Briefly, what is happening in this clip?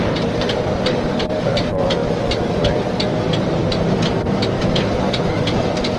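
Budd RDC diesel rail car running at a grade crossing.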